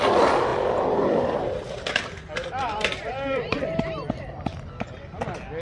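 Skateboard wheels rolling on the concrete bowl for about two seconds, then a few sharp clacks of the board. Voices calling out follow.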